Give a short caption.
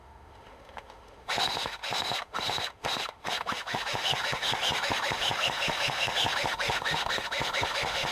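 Airsoft electric rifle (AEG) firing on full auto.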